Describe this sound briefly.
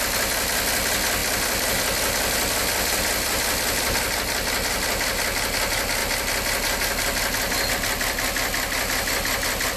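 Cummins N14 inline-six marine diesel running steadily at a low, even speed, just started after new injectors were fitted, with its rocker covers off.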